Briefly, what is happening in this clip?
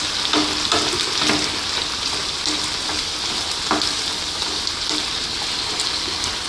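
Chopped red and yellow bell peppers and onion sizzling in a frying pan.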